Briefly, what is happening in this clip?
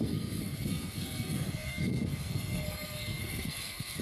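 Radio-controlled scale CV-22 Osprey tiltrotor model flying overhead: a steady high whine from its rotors that drifts slightly in pitch as it passes.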